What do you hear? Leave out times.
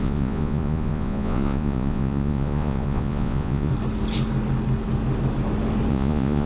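Sea-Doo GTR 230 personal watercraft's three-cylinder supercharged engine running at a steady low speed, a constant droning hum.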